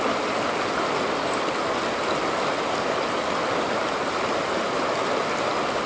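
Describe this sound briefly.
Shallow, boulder-strewn river flowing steadily over and around rocks, an even, continuous sound of running water.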